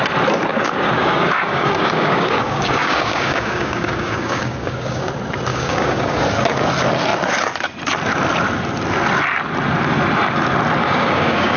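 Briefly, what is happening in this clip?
Skateboard wheels rolling over rough concrete: a steady rumble broken by frequent clacks and knocks of the board.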